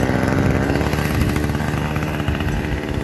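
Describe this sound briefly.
Gas chainsaw running, its engine pitch wavering up and down as it is throttled.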